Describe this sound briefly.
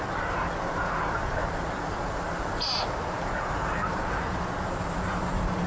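A frog gripped in a snake's jaws giving harsh, croaking distress cries in a few short runs, over a steady hiss.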